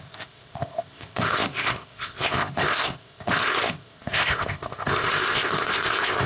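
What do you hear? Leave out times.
Sega SP-400 printer plotter's ALPS paper-feed stepper motor turning the platen on line feed: a few short mechanical whirring bursts.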